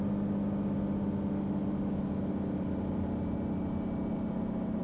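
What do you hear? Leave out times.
Mercedes-Benz O 530 G Citaro articulated bus's six-cylinder diesel engine running steadily under way, a constant drone.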